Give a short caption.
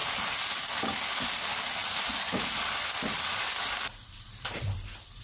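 Dried anchovies and shishito peppers sizzling in a frying pan while a silicone spatula stirs and scrapes them, with scattered clicks of the spatula against the pan.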